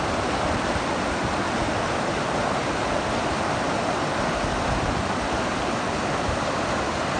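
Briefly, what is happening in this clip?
Rocky mountain stream flowing steadily over stones, an even rush of water, with irregular low buffeting of wind on the microphone.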